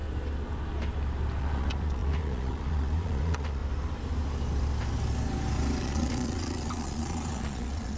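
Steady low rumble of a car engine idling, heard from inside the cabin, with a few small sharp clicks from spoons and eating.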